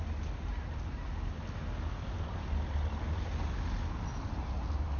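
City street ambience beside a busy road: a steady low rumble of traffic.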